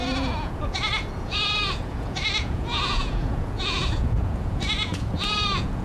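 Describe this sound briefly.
Goats bleating.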